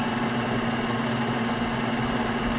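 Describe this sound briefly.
RC model boat's electric drive motor running with a steady whine.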